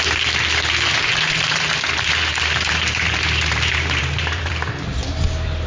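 Audience applauding, the clapping fading away over a few seconds.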